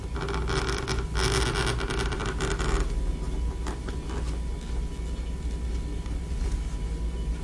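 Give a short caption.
Craft knife blade drawn through vegetable-tanned leather on a cutting board.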